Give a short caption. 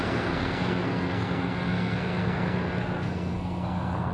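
MD 500-series police helicopter flying low overhead.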